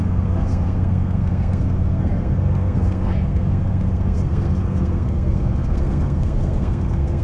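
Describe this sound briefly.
Steady low engine and road drone of a moving bus, heard from inside the cabin.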